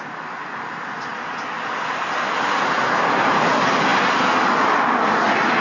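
A vehicle passing: a steady rushing noise that starts abruptly, swells to its loudest about four and a half seconds in, then eases off.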